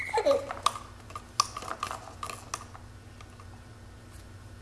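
A baby gives a short squeal that falls in pitch, followed by a scatter of sharp plastic clicks and rattles from the exersaucer's toys being handled over the next two seconds or so.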